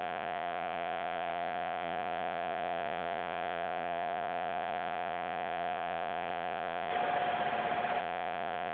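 Heavy truck's engine running slowly and steadily as the truck creeps forward, with a steady high whine and a hiss.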